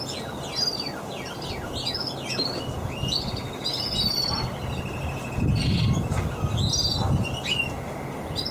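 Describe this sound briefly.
Small songbirds chirping and twittering, with quick high tweets and short trills coming again and again.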